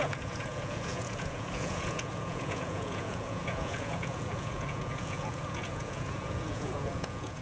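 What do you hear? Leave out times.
Tractor engine working under load, pulling a heavy disc cultivator through stubble, with the rattle and scrape of the discs and tines in the soil.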